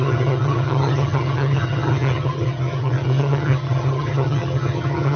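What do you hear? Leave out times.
TCL TWF75-P60 direct-drive inverter front-load washing machine running, its drum turning the laundry with a steady low hum.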